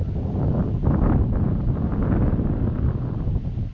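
Wind buffeting the microphone, an uneven low rumble that swells in gusts, strongest from about a second in.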